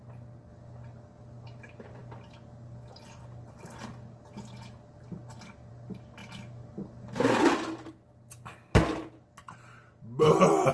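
A man gulping a drink from a large glass jar, with soft swallowing clicks for several seconds. About seven and a half seconds in comes a loud breathy exhale, then a sharp thump, and near the end a loud burp.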